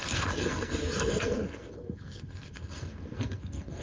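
Soft rustling and small ticks of a diaper bag's fabric lining and pockets being handled, growing quieter after about two seconds.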